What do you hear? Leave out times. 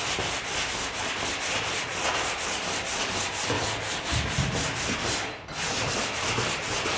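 Flat file rasped across a sheet-metal car bonnet, a rapid, even chatter in two long spells with a short pause between. The panel is being filed up to show its high and low spots after panel beating.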